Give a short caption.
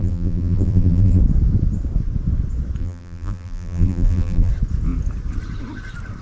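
Low, uneven rumbling and knocking of handling noise on a body-worn microphone.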